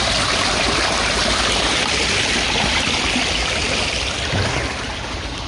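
Water from the pond filter's outflow running and splashing down a small stone waterfall into a pond, a steady rushing that grows fainter in the last second or two.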